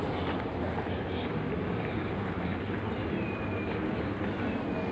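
Airport moving walkway running with a steady rumbling hum, and faint short squeaks recurring every second or two.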